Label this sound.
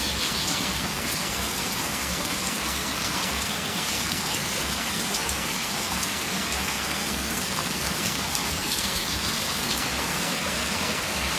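waterwheel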